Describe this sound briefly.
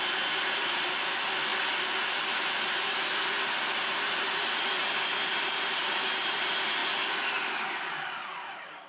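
Electric food processor motor running steadily, its blade whirring through a thin liquid batter.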